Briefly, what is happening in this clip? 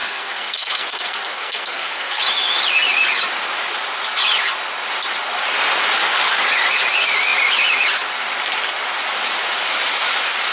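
Cables and a torch lead being handled and hung up overhead: irregular clicks and knocks, with two stretches of wavering squeaks as they rub.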